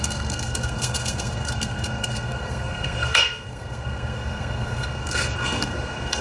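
Household paint handling: small wet clicks and ticks as paint is poured into a foil-lined roller tray and the paint can is handled, with one sharp knock about three seconds in, over a steady low hum.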